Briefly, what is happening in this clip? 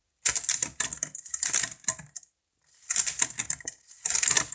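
A chipmunk's claws scrabbling and clicking on the inside of a clear plastic PET bottle as it climbs, in about a dozen short bursts of rapid clicks with pauses between them.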